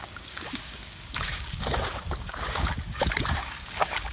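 A hoe chopping into wet mud in shallow water, with irregular squelching and sloshing splashes.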